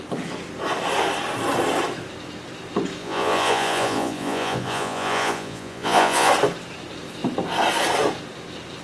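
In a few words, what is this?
wood rasping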